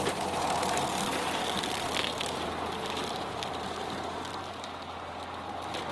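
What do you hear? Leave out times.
A heavy diesel machine's engine running.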